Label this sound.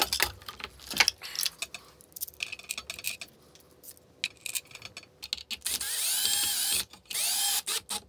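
cordless drill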